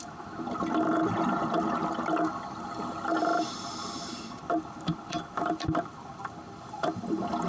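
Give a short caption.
Scuba diver breathing through a regulator underwater.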